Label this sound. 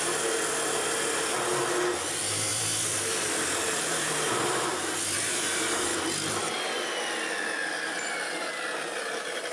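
chop saw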